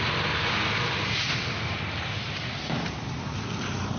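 A motor vehicle running steadily: a low rumble with hiss.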